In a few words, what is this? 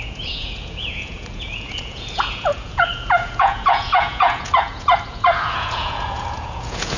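turkey call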